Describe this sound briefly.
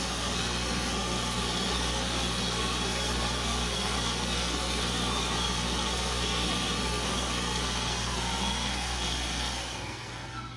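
Stainless-steel ASI Profile electric hand dryer running: a steady blast of air with a high motor whine.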